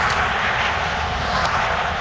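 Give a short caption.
Vehicles passing on a road.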